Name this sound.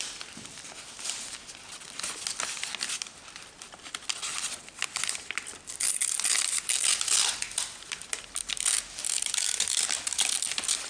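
paper bag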